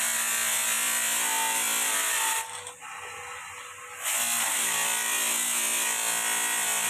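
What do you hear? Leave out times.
Bench grinder wheel spinning with a steel motorcycle muffler shell pressed against it: a loud, steady hiss of metal being worked on the wheel.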